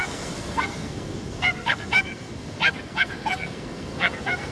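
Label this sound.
ocean waves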